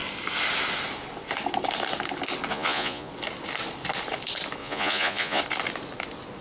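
Sugar packets being torn open and their packaging crinkled. A short hiss of noise comes about half a second in, then a run of sharp crinkles and clicks.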